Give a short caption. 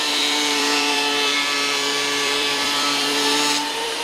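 DeWalt three-knife benchtop thickness planer running with a steady motor whine.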